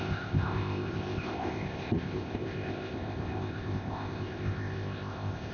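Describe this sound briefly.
BNSF intermodal freight train passing at speed.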